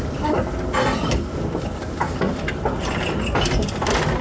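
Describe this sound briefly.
Komatsu crawler excavator travelling on its steel tracks: the diesel engine runs steadily under irregular clanks and knocks from the track chains.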